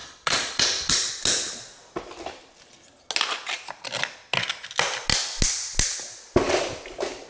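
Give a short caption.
Sharp clicks and knocks in three quick bunches, some with a brief ring after them, from setting a floor tile with plastic tile-leveling clips and wedges.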